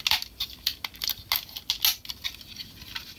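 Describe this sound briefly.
Hard plastic parts of a DX Tousai Zyuoh combining-robot toy clicking, snapping and rattling as they are handled, pulled apart and fitted together. The clicks come at irregular intervals.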